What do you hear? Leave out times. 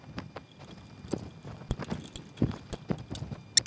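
Small scattered clicks, scratches and brief squeaky scrapes of tools and hands working on the oscilloscope's chassis.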